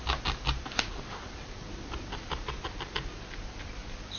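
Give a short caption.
Felting needle stabbing repeatedly through wool into a foam felting pad, stabbing a strand into place. It comes as faint short runs of quick, soft ticks with pauses between.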